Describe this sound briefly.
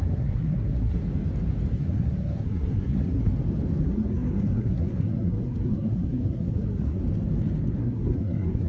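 Steady, loud cabin noise of a Boeing 737-800 on takeoff: CFM56 engines at high thrust and rushing air, heard from inside the cabin.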